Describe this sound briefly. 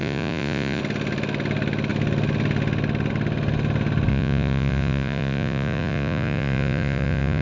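Single-cylinder diesel engine of a two-wheel walking tractor running steadily under load as it pulls a loaded trailer over soft paddy ground.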